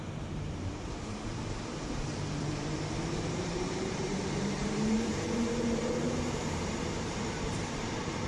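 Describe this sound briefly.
Transperth electric trains moving through a station.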